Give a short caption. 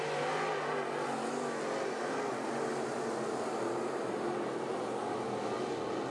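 A pack of dirt late model race cars at speed on a dirt oval, several V8 engines running hard and overlapping in a loud, steady mass.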